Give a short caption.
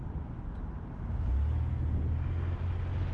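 Car on the move.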